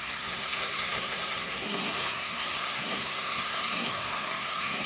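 Toyota 1KR-FE 1.0-litre three-cylinder petrol engine in a Peugeot 107 idling steadily, shortly after a cold start at around freezing, with the unpleasant three-cylinder sound.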